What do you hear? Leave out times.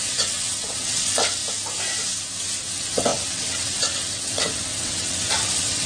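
Pork and bell peppers sizzling steadily as they are stir-fried in a steel wok over a gas flame.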